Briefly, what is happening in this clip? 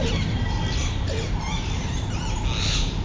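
Small birds chirping and calling many times over a steady low background rumble.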